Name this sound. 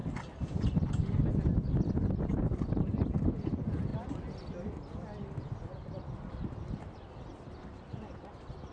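horse hooves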